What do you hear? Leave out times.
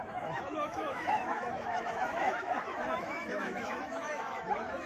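A crowd of people talking and calling out over one another.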